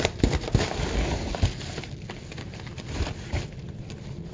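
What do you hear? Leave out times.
Pink plastic bubble mailer being opened and handled, irregular crinkling and rustling.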